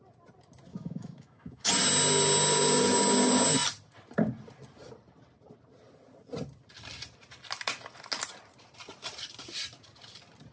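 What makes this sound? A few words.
cordless drill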